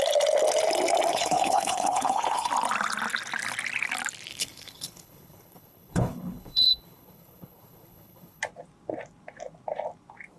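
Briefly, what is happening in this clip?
Close-up handling sounds from cosmetic repair.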